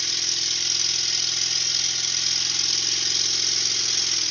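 Stuart Sun model steam engine, with single-acting cylinders, running fast on compressed air at slightly raised pressure: a steady high-speed buzz with a hiss of air. The pitch dips slightly near the end as it slows a little.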